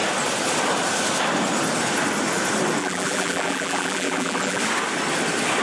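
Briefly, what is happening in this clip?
Lumber chain conveyor running, its chains and the boards riding on it rattling steadily with many small clicks.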